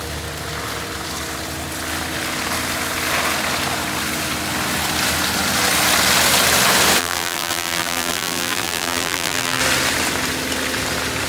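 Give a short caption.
Off-road 4x4 engine running.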